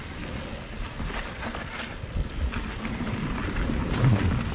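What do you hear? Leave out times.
Mountain bike rolling fast down a dirt trail: a steady rumble of tyres on dirt, with frequent knocks and rattles from the bike over bumps.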